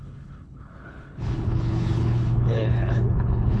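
A boat's motor running: it turns over quietly at first, then gets abruptly louder about one and a half seconds in and holds a steady, low drone.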